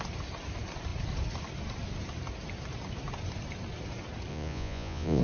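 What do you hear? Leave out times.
Steady rain with faint drop ticks.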